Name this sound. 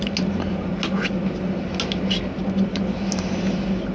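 plastic toy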